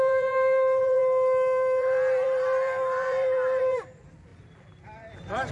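A conch shell blown in one long, loud, steady note that bends down and stops about four seconds in. Faint voices lie under it, and about a second after it stops a crowd starts shouting slogans.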